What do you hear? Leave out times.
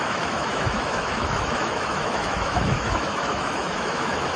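A shallow rocky stream rushing over and between boulders: a steady, even splash and hiss of running water.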